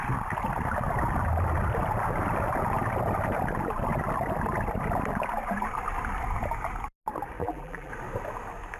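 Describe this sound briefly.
Muffled, steady rush and gurgle of water heard through an action camera's underwater housing.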